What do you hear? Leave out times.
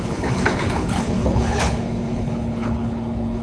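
Cabin noise inside a Kawasaki C151 MRT train on an underground line.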